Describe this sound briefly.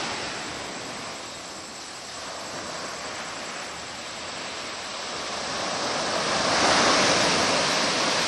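Sea waves breaking on a beach.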